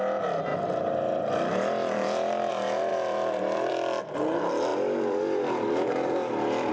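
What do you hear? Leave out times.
Formula Offroad hillclimb buggy's engine revving hard as it climbs a steep sand slope with its wheels spinning. The pitch rises and falls over and over.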